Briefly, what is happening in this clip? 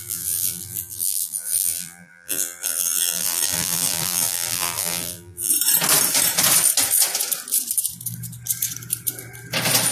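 Quarters clinking and clattering in a coin pusher machine as coins are played onto the coin bed and shoved along.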